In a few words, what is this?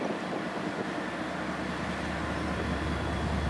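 freight train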